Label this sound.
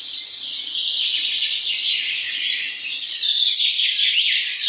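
songbird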